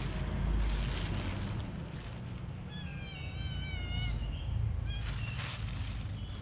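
Thin plastic bag crinkling and rustling as a hand works at it, in bursts at the start and again near the end. In the middle, a drawn-out, wavering cat meow.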